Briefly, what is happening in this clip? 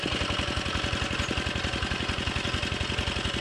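Yanmar two-wheel hand tractor's single-cylinder diesel engine running steadily under load as it pulls a harrow through a flooded rice paddy.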